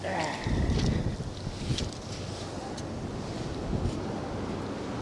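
Ocean surf washing in over the sand, foaming around the feet, with wind buffeting the microphone. The rumble is loudest about half a second in, then settles to a steady wash.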